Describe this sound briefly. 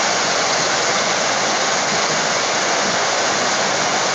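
Steady rushing noise of running water.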